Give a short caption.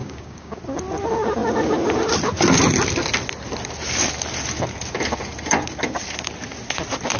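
Chickens clucking, in short repeated calls.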